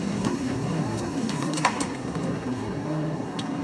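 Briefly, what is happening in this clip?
Brush truck's engine running at low speed as it creeps off-road through brush, a steady drone with a slight waver in pitch.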